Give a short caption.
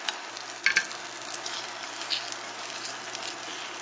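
Food sizzling in a nonstick frying pan as wooden spatulas stir and scrape through a spicy stir-fry and sauced rice.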